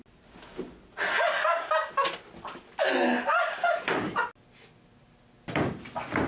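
Loud outbursts of laughter and shouting, then a hand slammed down on a wooden desk about five and a half seconds in, with another slam and more shouting after it.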